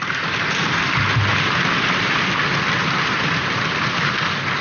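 Members of a legislative assembly applauding together, a dense, steady patter of many hands, in approval of the motion just declared adopted.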